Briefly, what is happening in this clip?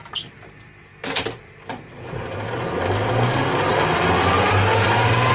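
Metal lathe: light clicks and knocks of a tool being changed and set.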